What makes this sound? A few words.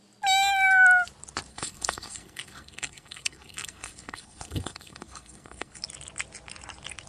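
cat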